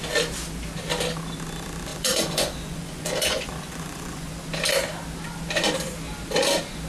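Handheld manual can opener cutting around the end of an aluminium soda can. It makes short metallic clicks and crunches about once a second, some of them irregular, as the key is turned.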